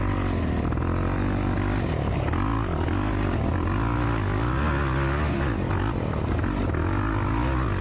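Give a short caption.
Yamaha YFZ450R ATV's single-cylinder four-stroke engine, heard onboard while racing off-road. It runs hard throughout, its pitch rising and falling again and again as the throttle is worked.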